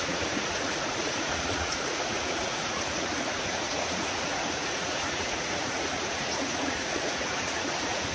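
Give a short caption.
Tropical rain falling steadily, an even hiss with no let-up.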